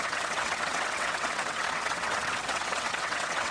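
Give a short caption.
A crowd applauding, a steady dense clapping.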